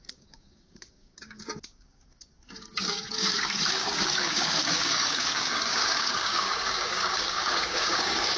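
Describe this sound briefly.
Water running and pouring in two long loud rushes, the first breaking off suddenly, with small clicks and knocks between them.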